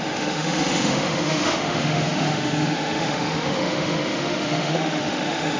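Steady machine hum, such as a fan or appliance running, with one constant low tone under an even hiss.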